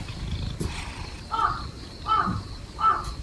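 Domestic cat giving three short, soft meows about two-thirds of a second apart, close to the microphone.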